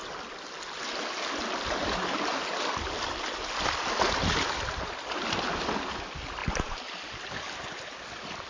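Sea waves washing against the shore, with wind buffeting the microphone. There is one sharp knock about six and a half seconds in.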